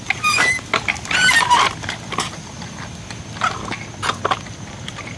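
Plastic wheels of a child's tricycle and training-wheel bike rolling over a concrete sidewalk, with irregular clacks and knocks.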